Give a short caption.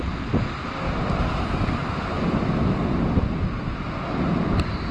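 Heavy ocean surf breaking against rocks and sea cliffs, with strong wind buffeting the microphone and rumbling in the lows.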